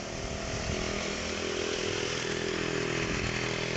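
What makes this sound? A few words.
engine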